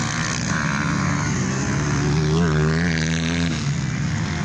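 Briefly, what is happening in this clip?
Dirt-bike engines running hard around a race track.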